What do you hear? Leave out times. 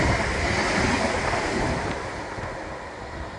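ScotRail Class 385 electric multiple unit running past along the platform with a steady rushing rumble of wheels and motors.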